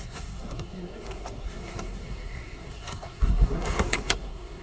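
Scattered plastic clicks and knocks as a large head-unit panel with its trim frame is handled and offered up to a stripped car dashboard, with a dull bump about three and a half seconds in and a sharp click near the end.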